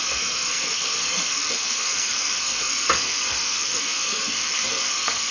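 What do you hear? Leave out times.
Water running steadily from a tap while a hairbrush is rinsed under it, with a few knocks of the brush.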